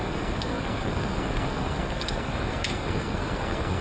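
A person chewing a bite of fried apple pie with the mouth closed: a few faint crunchy clicks, the clearest a little before three seconds in, over a steady low room hiss.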